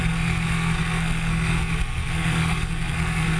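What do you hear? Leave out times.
Kawasaki Ninja sportbike engine running at a steady cruise, heard over heavy wind rumble on a bike-mounted camera's microphone.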